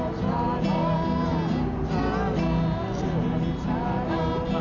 young christians singing in front of berlin main station
young people, obviously christians, sitting in front of berlin main station.
recorded nov 16th, 2008.
Berlin, Germany, 29 April 2009